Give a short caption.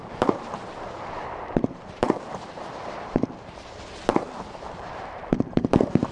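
Megabanger Twilight consumer firework shooting flaming balls.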